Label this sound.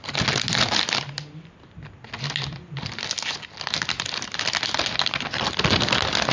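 plastic bag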